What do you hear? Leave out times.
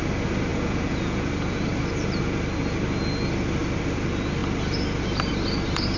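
Steady low rumble of an idling game-drive vehicle engine.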